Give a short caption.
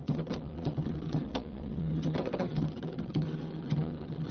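Two Beyblade X spinning tops, Helm Knight and Arrow Wizard, spinning in a plastic stadium. They make a steady whir, broken by repeated sharp clacks where they make contact.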